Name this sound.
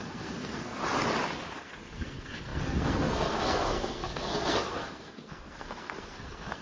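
skis on snow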